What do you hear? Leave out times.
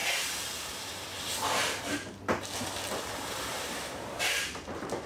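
A sprayer misting slip solution onto a car windshield to keep the glass wet for window-tint film.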